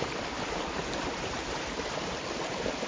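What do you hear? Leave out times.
Waterfall water rushing in a steady, dense noise.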